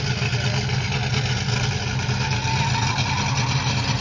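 Bigfoot monster truck's engine running at a steady low rumble as the truck rolls slowly, without hard revving.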